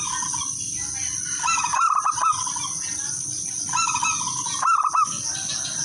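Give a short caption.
Zebra dove (perkutut) cooing.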